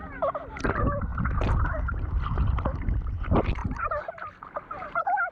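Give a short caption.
Voices played back at double speed, so they come out as high, squeaky, unintelligible chatter, over a low rumble of water and wind on an action-camera microphone.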